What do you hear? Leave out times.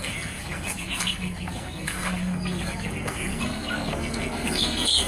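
A flock of young chickens, mostly black Ayam Cemani, clucking.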